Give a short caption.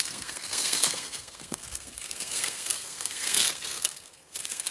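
A gloved hand rustling and scraping through dry leaves, pine needles and twigs on the forest floor while digging out matsutake mushrooms.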